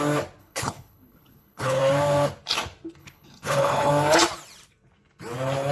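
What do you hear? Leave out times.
Hand-held immersion (stick) blender run in short pulses.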